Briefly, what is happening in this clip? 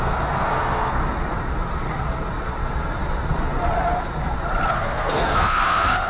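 Car tyres skidding on the road, a steady noisy squeal.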